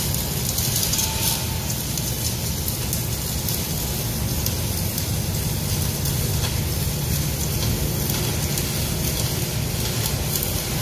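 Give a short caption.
Electric arc welding.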